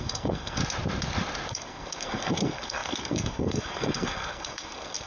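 Bicycle rattling and clicking over a rough, patched paved path on an uphill ride, with many sharp irregular knocks and ticks and uneven low bursts mixed in.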